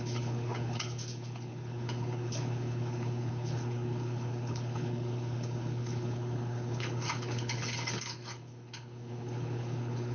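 Light metal clinks and taps of a screwdriver and fingers working at a boiler circulating pump's wiring box, over a steady low hum.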